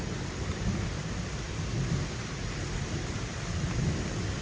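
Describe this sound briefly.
Steady rushing roar of a creek in flood, the brown water racing high under the bridge, with heavy rain falling. A low rumble that surges and eases.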